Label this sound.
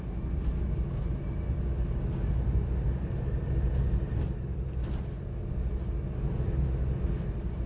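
bus engine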